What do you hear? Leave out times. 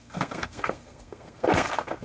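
Small metal diesel injector parts (springs, shims and discs) clicking and rattling as a clear plastic parts organizer is handled and opened: irregular sharp clicks and clatters.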